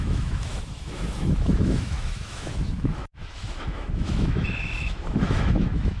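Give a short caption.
Wind buffeting the microphone, with dry prairie grass and brush swishing against a walking hunter's legs and body.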